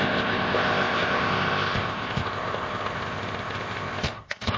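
Metal lathe running while a carbide threading insert single-point cuts a thread into a steel rod: a steady machine hum with the cutting noise. About four seconds in it breaks off with a click, goes briefly silent and comes back with another click.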